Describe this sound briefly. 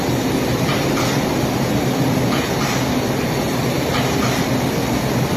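Steady loud industrial machine noise, an even rushing drone with faint irregular clicks through it.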